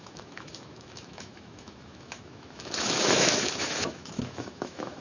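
Clear plastic wrapping crinkling as a decorative cushion in its bag is handled: a few faint crackles, then a louder rustle lasting about a second, around three seconds in.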